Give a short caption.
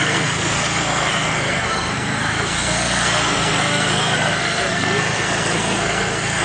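Battery-powered carving tool running steadily as it cuts into a block of ice.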